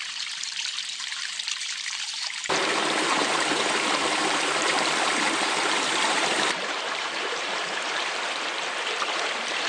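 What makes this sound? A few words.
stream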